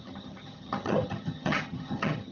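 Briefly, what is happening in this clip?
Dry, unglued wooden spindles being twisted by hand into tight holes in a wooden chair seat, wood clicking and knocking against wood. A few faint knocks come early.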